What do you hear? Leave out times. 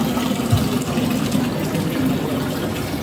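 A thin stream of liquid pouring steadily into a steel drum of frothy salted lassi, an even splashing fill with no break.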